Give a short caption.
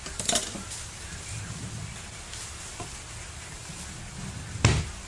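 Plastic bubble wrap rustling and crinkling as it is handled and cut with scissors.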